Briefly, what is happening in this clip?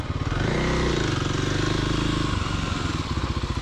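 Motorcycle engine running as the bike is ridden.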